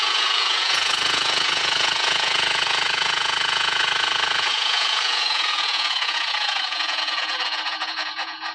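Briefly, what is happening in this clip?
Handheld power hammer running continuously, its bit hammering into tunnel rock.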